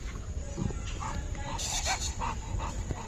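Pit bull panting, with louder rasping breaths about one and a half seconds in and again near the end.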